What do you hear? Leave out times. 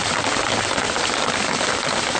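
Steady rain falling, a constant hiss made up of many separate drops ticking.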